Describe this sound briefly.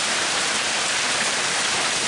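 Hail and rain falling steadily, an even, dense hiss of the storm.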